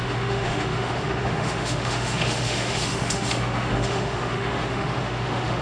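Kitchen tap running into the sink while hands are washed, with water splashing, over a steady low hum.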